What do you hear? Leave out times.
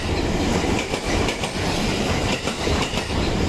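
JR Central HC85 series hybrid diesel train passing through the station at speed without stopping, close to the platform.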